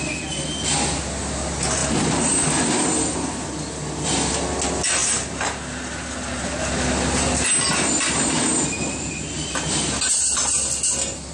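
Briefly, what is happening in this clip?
Motor-driven rotary tube-bending machine at work: a steady motor hum under repeated bursts of clatter and scraping as steel tube is bent round the die and handled.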